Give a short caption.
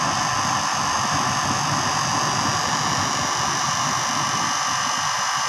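Electric heat gun running, its fan blowing a steady rush of air with a faint motor whine.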